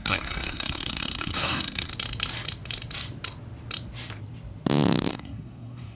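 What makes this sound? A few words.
fart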